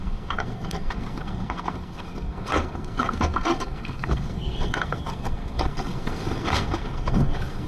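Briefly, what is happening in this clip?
Hand screwdriver turning the screws that clamp an LED circuit board down against a metal street-light housing: irregular small clicks and scrapes of metal on metal.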